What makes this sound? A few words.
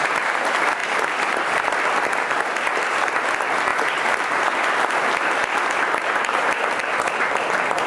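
audience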